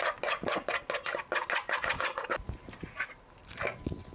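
Wooden spoon stirring a wet crumbled-cracker mixture in a plastic mixing bowl: a quick run of scrapes and clicks for the first couple of seconds, then a few scattered knocks.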